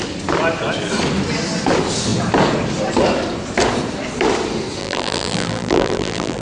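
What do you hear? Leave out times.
Indistinct murmur of voices in a large hall.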